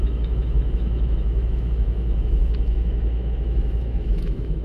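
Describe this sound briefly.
Steady low rumble of road and engine noise heard from inside a moving car's cabin.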